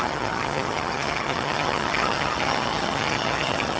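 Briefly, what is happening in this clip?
Steady outdoor city noise, mostly the rumble and hiss of passing road traffic.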